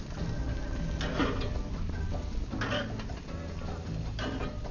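Chicken thighs sizzling on a hot gas grill, with a few clicks of metal tongs against the grate as pieces are lifted onto the upper rack.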